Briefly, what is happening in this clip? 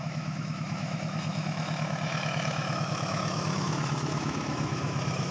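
A CC 201 diesel-electric locomotive (GE U18C) approaches and passes close by at speed.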